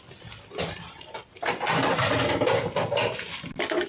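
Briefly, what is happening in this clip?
Small clicks, scrapes and rustling as pieces of hardened dough seal are picked out of a cooking pot by hand.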